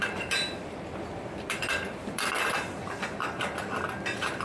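Metallic clinks and clicks as an oxygen regulator is handled and fitted on a portable oxygen cylinder, with a short louder burst about two seconds in.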